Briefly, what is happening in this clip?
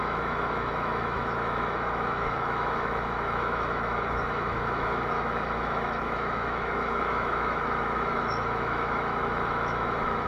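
Cub Cadet garden tractor's engine running at a steady speed.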